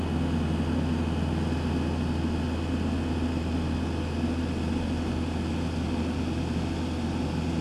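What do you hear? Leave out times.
Tractor engine running steadily under load, driving a turf planer that is cutting down an infield lip and a conveyor loading the cuttings into a trailer.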